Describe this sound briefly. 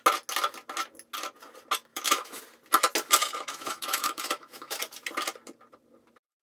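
Metal hand tools clinking and clanking against a chrome bathtub drain as a drain wrench is worked with pliers and an adjustable wrench to screw the new drain down.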